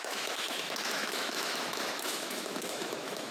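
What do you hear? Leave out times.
Audience applauding.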